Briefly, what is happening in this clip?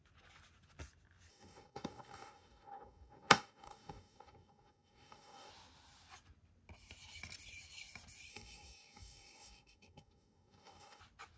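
Hands handling a plastic DVD keep case: rubbing and scraping.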